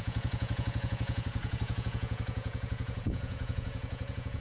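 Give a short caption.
Honda TRX420 FourTrax ATV's single-cylinder four-stroke engine running steadily.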